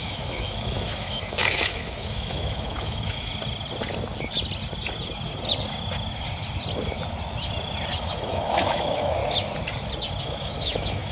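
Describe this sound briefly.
Insects in a rice paddy: a steady high-pitched whine.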